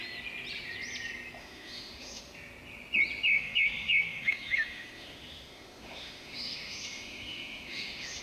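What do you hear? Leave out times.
Birds singing outdoors.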